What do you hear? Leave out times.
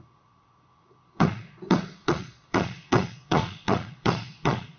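Rubber mallet tapping a piston and its rings through a ring compressor into an AeroVee engine cylinder.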